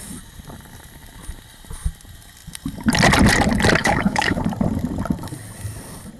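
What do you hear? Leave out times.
Scuba diver breathing through a regulator underwater.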